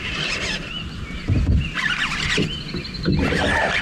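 Baitcasting reel being cranked while a bass is hooked on a topwater frog and fought from a kayak, with a low thump about halfway through and a busier stretch of handling noise near the end.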